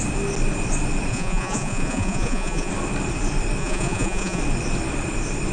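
Background noise between spoken sentences: a steady low hiss with a constant high-pitched whine.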